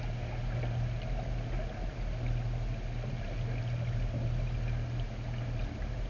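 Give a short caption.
Muffled underwater harbor noise heard through a GoPro's waterproof housing.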